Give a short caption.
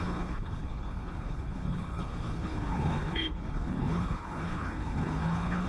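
Yamaha RX135 air-cooled single-cylinder two-stroke engine running under load while riding at speed.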